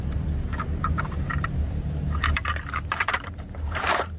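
Small plastic and die-cast toy vehicles clicking and clattering together in a plastic basket as a toy school bus is put in among them, a cluster of sharp clicks about two and a half seconds in, followed by a brief rustling noise.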